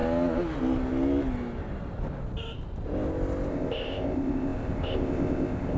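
Bajaj Pulsar RS200's single-cylinder engine pulling through the gears. The revs climb, drop back at a shift about one and a half seconds in, and climb again, over a rush of wind noise.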